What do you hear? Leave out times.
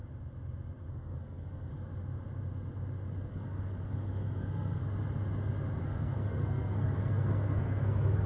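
A diesel locomotive hauling a freight train approaches and passes close by.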